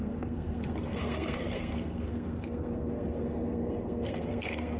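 A steady low hum, with faint water splashing and a few small clicks, as a hooked speckled trout is played and brought alongside the boat.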